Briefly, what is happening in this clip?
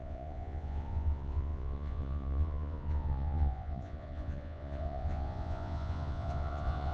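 An emergency vehicle's siren wailing.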